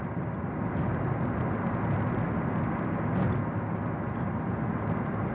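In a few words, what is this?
car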